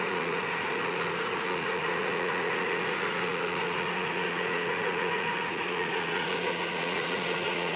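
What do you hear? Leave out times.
A tractor and a tractor-drawn forage harvester running steadily at working speed while chopping grass and blowing it into a wagon. The sound is a loud, even drone with a constant low hum.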